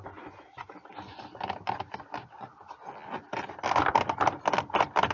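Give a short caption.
A 2014 GMC Sierra's plastic engine cover is being wiggled and pried loose from its fittings, giving a run of irregular plastic clicks and rattles.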